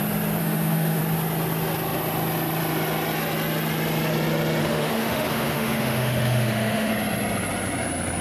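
Diesel semi truck pulling a weight-transfer sled under full load, its engine running hard and loud with a thin high whistle above it. From about halfway the engine note steps down and, near the end, the whistle starts to fall as the pull winds down.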